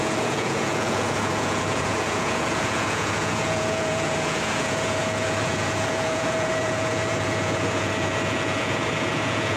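Large band sawmill running steadily, its motor and blade making a constant machine noise with a thin, steady whine.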